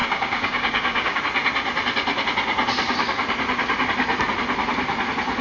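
Steam locomotive 99 234, a Harz narrow-gauge 2-10-2 tank engine, working hard out of sight, its exhaust beats coming in a fast, even rhythm of about five a second.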